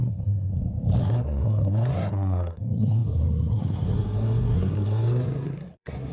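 Old Chevrolet pickup truck's engine revving hard and close, rising and falling twice with short hissing bursts, then pulling away on gravel with the pitch climbing steadily for about three seconds. The sound cuts off suddenly about five and a half seconds in.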